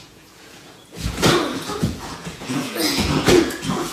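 Dull thuds and scuffling from a pillow fight: pillows swung and landing on bodies and the floor, several heavy hits starting about a second in, with brief voices between them.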